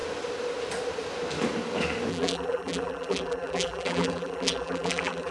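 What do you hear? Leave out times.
Footsteps of hard-soled shoes walking across a hard stage floor, making irregular sharp clicks over a steady hum.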